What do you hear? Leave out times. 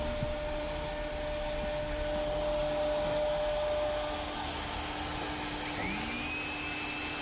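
CNC router carving wood, its spindle motor and dust extraction running with a steady loud whir.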